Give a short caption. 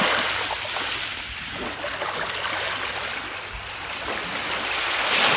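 Small lake waves washing in over a pebble shore.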